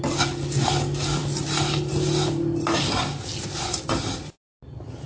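Metal spoon stirring dry, crisp fried flattened rice (chira) in a stainless steel kadai, with rustling and scraping against the pan. A low steady hum sits underneath. It stops about four and a half seconds in.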